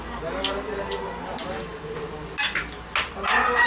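A spoon and fork clinking and scraping on a plate, a few sharp clicks with the loudest about two and a half seconds in. Near the end a rooster starts crowing.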